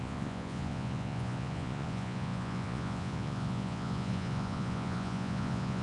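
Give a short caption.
Road traffic: vehicle engines running with a steady low hum that shifts in pitch a few times, over general traffic noise.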